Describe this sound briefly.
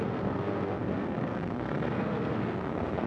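Steady rushing wind on the microphone mixed with the drone of a ship under way.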